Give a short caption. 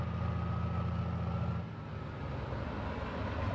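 Turbocharged diesel engine of a John Deere Super/Pro Stock pulling tractor at full throttle under the load of the sled, with a high turbo whine that climbs as it launches.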